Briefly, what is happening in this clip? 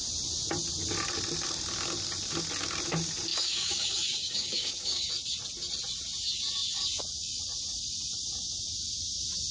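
Cicadas buzzing in a continuous, high-pitched chorus.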